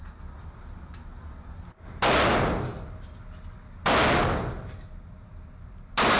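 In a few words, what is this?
pistol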